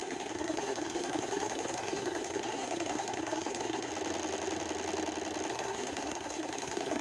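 Usha Stitch Magic electric sewing machine running steadily at speed, sewing a dense decorative square-fill stitch (pattern K, stitch width 5, stitch length between 0 and 1). It stops abruptly at the end.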